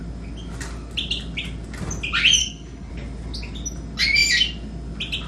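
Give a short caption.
Caged European goldfinches and Raza Española canaries chirping and singing in short, bright, twittering phrases that come and go, with brief pauses between them.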